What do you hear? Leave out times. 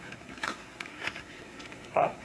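Small cardboard box being opened by hand: faint scattered clicks and crinkles of the card flap.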